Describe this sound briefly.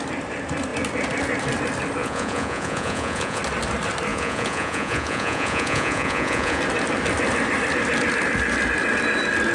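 Lionel model train running on the layout track, a steady rolling rumble with fast clicking of wheels over the rails, growing louder as the train comes close.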